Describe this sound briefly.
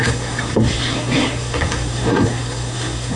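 Irregular small clicks and taps of plastic protective caps being pushed onto an inverter's DC terminal posts and the heavy cables being handled.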